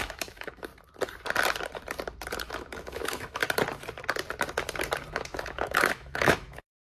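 Clear plastic packaging being torn open and crinkled by hand: a dense run of sharp crackles, loudest about six seconds in, cutting off abruptly just before the end.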